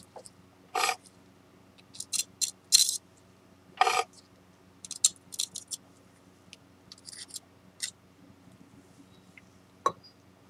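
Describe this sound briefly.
Spatula scraping along the broken edge of a ceramic cup fragment, spreading shin-urushi and flour paste.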